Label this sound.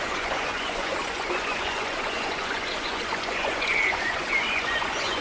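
running water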